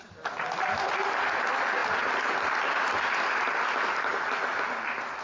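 Audience applauding, starting about half a second in and fading out near the end.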